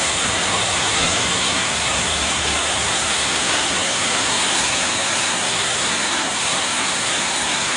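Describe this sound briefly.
Katsura River in flood, swollen and muddy after heavy rain, rushing past bridge piers and over a weir: a steady, even rush of water.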